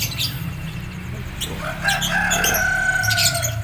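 Caged lovebirds chirping in short bursts. About halfway in, one long held call of about two seconds rises over them and sags slightly in pitch at its end.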